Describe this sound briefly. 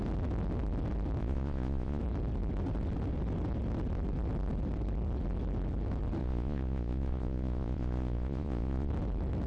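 Loud, steady cabin noise inside a Ryanair Boeing 737 on approach to land: the jet engines and the air rushing past the airframe make an even, deep rumble.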